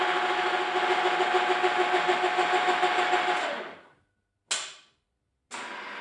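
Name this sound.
radial drill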